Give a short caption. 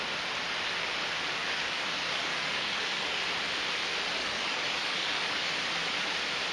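Shallow creek water rushing over a sandstone streambed and a small cascade, a steady hiss.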